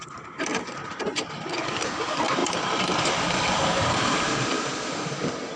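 Key being turned and jiggled in a round shutter padlock on a steel rolling shutter: a few sharp metallic clicks, then a steady rattling and scraping of the key in the lock that dies away near the end, as the lock comes open.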